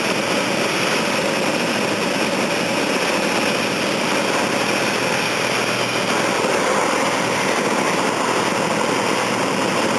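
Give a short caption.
A light aircraft's engine running steadily on final approach to landing, heard loud from inside the cabin.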